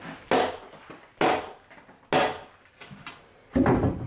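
Metal shovel chopping into and turning deck mud (dry-packed sand-and-cement mortar) in a plastic mortar tub: a sharp scraping strike about once a second, four times, the last one doubled.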